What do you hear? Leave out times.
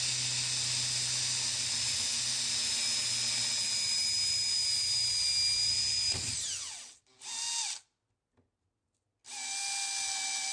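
Cordless drill with a 3/8-inch Forstner bit boring into a fiberglass window sash.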